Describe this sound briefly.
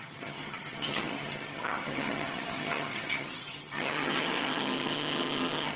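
Industrial sewing machine stitching fabric in short runs.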